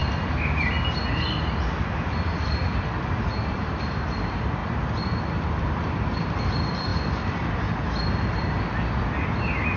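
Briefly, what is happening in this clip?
City street ambience: a steady low hum of distant traffic.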